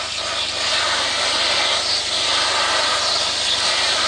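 Garden hose spray nozzle running: a steady hiss of water spraying onto pepper plants and straw mulch in a planter.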